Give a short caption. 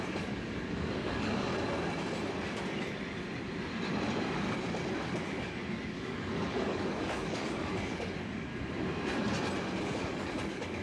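Freight wagons loaded with steel pipes rolling past close by, their wheels clacking and rumbling on the rails.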